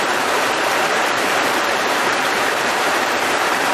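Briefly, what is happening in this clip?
Shallow rocky mountain stream rushing and splashing over small cascades between boulders: a steady, even sound of running water.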